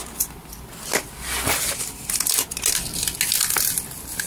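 Plastic cover film on a diamond painting canvas rustling and crackling as hands smooth and press the canvas flat, in faint, irregular little clicks, busiest in the second half.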